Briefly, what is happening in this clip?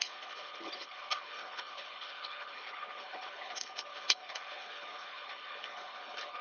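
Scattered sharp clicks of small metal pliers and metal keychain hardware (screw eyes and rings) being handled while fitting them into resin keychain discs, over a faint steady hum.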